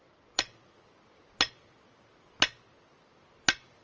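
Four sharp strikes about a second apart, a hatchet's steel poll driving a hickory handle into a maul head. The strikes sound solid, the sign that the head is seated hard against the shoulder carved on the handle.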